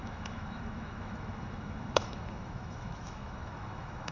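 A baseball smacking into a leather glove once, about two seconds in: a single sharp pop, with a fainter click near the end, over a steady low background rumble.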